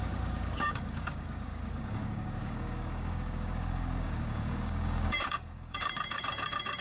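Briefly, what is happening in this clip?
Orteco 820J tracked pile driver.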